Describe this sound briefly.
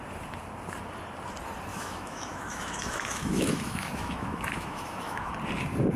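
Footsteps walking along a wet asphalt path, with irregular soft steps and scrapes over steady outdoor background noise and a few louder low thuds.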